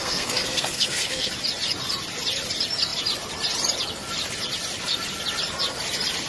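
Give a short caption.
Small birds chirping over a steady hiss of water running from a garden hose.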